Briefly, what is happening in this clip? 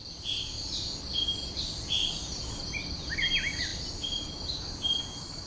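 Birds chirping over a steady high insect chorus.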